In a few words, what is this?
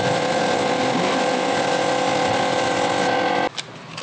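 airbrush compressor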